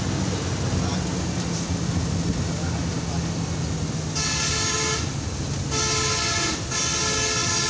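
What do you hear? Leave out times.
Coach's diesel engine running steadily at low speed, heard from inside the cab.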